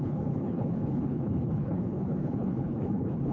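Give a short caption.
Steady cabin noise inside a Boeing 737-800 in flight: the low rush of air and its CFM56-7B turbofan engines, with a thin steady tone above the rumble.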